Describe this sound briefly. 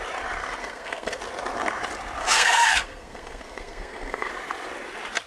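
Skateboard wheels rolling over concrete ramps and transitions, the rumble swelling and fading as the board carves, with sharp clacks of tail pops and board landings scattered throughout.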